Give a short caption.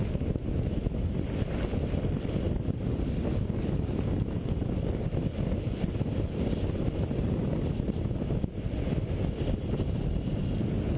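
Wind rushing over the microphone of a skier's camera during a downhill run on snow: a loud, steady, low rumble.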